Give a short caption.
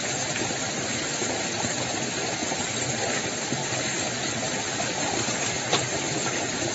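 Small mountain stream running steadily while a canteen is filled in it.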